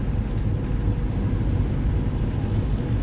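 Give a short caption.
Off-road vehicle driving, heard from inside the cabin: a steady, loud engine and road rumble.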